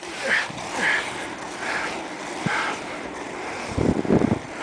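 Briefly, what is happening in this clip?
Wind buffeting the microphone while skating fast downhill, over the steady rolling rumble of inline skate wheels on asphalt.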